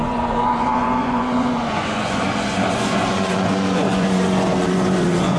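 Engine and propeller of a radio-controlled aerobatic model airplane running steadily as it flies low past. The engine note drops a little about two seconds in and grows slightly louder toward the end.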